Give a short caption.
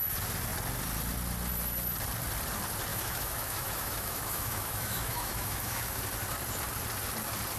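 Steady rain falling on a street and its surroundings.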